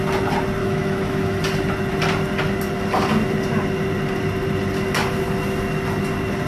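Steady electrical hum from equipment in an X-ray procedure room, with a few faint clicks from handling spread through.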